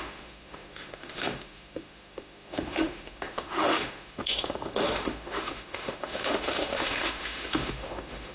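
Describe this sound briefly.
Plastic shrink wrap being slit with a box cutter and torn and crinkled off sealed cardboard boxes: scattered short scratches, rips and crackles of plastic, with a few sharp knocks as the boxes are handled.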